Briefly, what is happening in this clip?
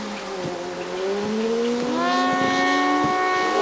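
An engine running.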